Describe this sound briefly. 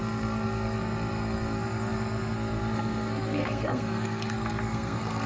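Aquarium air pump (bubbler) running with a steady electric hum while it feeds air through an airline tube into the fish's acclimation bucket.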